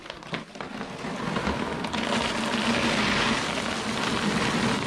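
Dry dog kibble pouring from a large bag into a clear plastic storage bin: a dense patter of pellets hitting the plastic and each other. It starts about a second in and grows louder, strongest in the middle.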